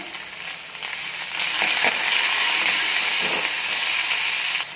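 Sliced onions frying in oil in a metal kadai, sizzling as a ladle stirs them, with a few knocks of the ladle against the pan. The sizzle grows much louder about one and a half seconds in and cuts off suddenly near the end.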